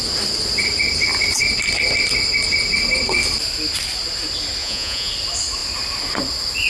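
Steady, high-pitched drone of insects in the tree canopy, with a second, lower insect trill for a couple of seconds near the start and a few faint clicks.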